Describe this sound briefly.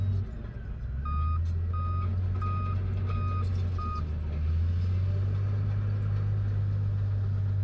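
Bulldozer's diesel engine working under changing load.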